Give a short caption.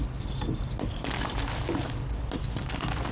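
Dyed gym chalk blocks being crushed and crumbled between the fingers.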